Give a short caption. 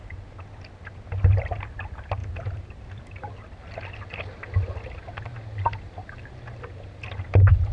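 Water sloshing and lapping against a longboard surfboard, heard from a camera on its nose.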